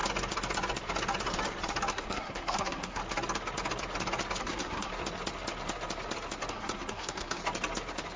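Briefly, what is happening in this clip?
Antique two-cylinder vertical gas engine running with a fast, even mechanical clatter.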